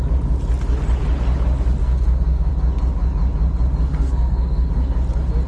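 Engine running steadily with a deep, even rumble.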